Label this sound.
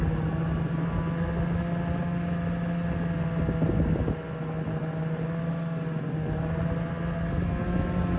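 snowmobile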